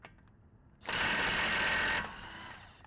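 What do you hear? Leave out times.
DeWalt cordless impact wrench hammering on a Toyota Sienna's front axle hub nut to break it loose.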